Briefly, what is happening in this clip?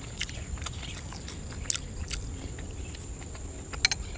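Close-up mouth sounds of a man chewing food.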